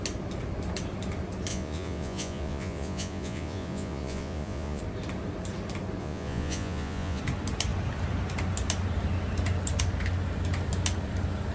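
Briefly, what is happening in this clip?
Irregular sharp metallic clicks and taps as a hand-held stainless steel batter dispenser is worked over cast-iron taiyaki molds, filling them with batter, over a steady low hum.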